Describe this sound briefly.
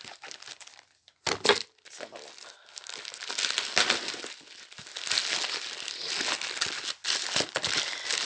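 Parcel packaging crinkling and rustling as it is cut open with scissors and torn away.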